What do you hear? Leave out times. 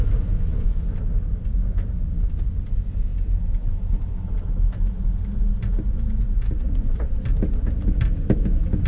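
A 1977 Dodge D200's 318 two-barrel V8 running, heard from inside the cab as the truck drives.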